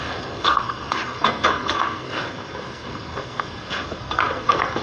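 Light, scattered clicks and taps of small parts being handled and fitted back onto a motorcycle's V-twin engine by hand.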